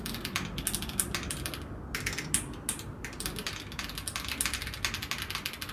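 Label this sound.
mechanical keyboard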